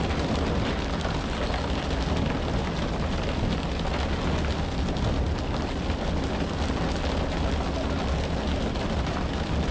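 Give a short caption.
Steady, loud rumble and rushing noise aboard a pole-and-line tuna fishing boat: the boat's engine running under a wash of water noise.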